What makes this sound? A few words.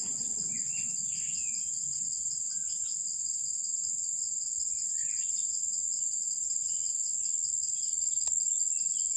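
insects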